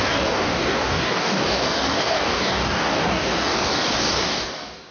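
Shallow thermal river water rushing and lapping right at the microphone, a steady noise that fades out near the end.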